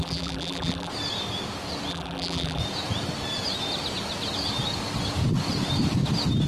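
Small birds chirping in short, high, repeated notes, with gusts of low wind rumble on the microphone at the start and again near the end.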